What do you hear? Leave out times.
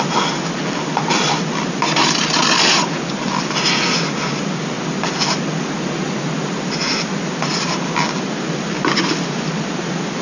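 The last of the white acrylic paint being scraped out of a paper cup into a plastic pouring cup, heard as quick rasping scrapes.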